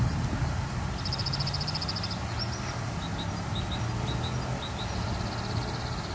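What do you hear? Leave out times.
Open-field ambience: a low rumble of wind on the microphone, with small birds chirping. There are two quick trilled runs and scattered short high chirps.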